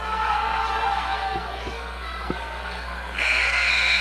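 Crowd murmur in a gymnasium with three basketball bounces on the hardwood floor, then, about three seconds in, a loud, steady, high-pitched signal tone lasting a little over a second during a free-throw stoppage.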